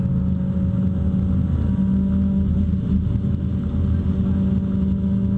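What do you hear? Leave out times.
Rally car's engine running at speed, heard from inside the cabin over road and tyre noise. The engine note holds fairly steady through a long stretch.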